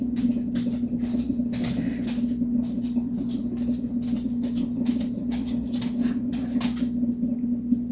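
A paintbrush scratching in quick strokes, working thinned paint over a vinyl doll head and in the paint pot, over a steady low hum; the scratching stops a second or so before the end.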